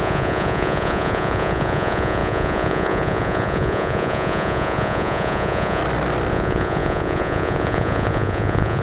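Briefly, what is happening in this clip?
Racing outboard engine on a tunnel-hull race boat running hard at high revs, heard onboard, with its pitch wavering up and down. Wind and water rush loudly past the boat throughout.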